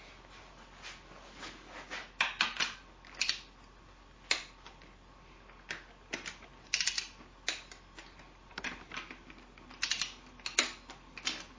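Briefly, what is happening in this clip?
Hand ratchet and click-type torque wrench clicking in short, irregular runs as bolts are run down and torqued.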